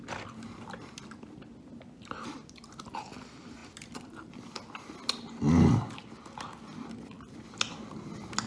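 A man chewing a mouthful of garlic knots dipped in marinara sauce, with many small wet mouth clicks. About six seconds in there is a short, louder low sound.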